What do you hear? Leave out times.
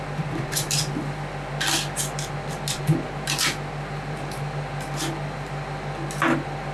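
Metal spatulas chopping and scraping on an ice cream roll cold plate: irregular sharp taps and clicks with short scrapes, over a steady low hum.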